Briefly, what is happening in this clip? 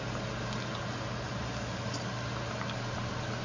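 Kitchen range hood fan running with a steady hum, over the sizzle of chicken wings deep-frying in a pot of hot oil.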